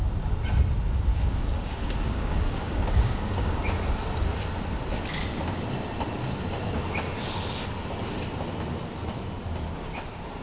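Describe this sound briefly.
Thalys high-speed train rolling slowly past the platform.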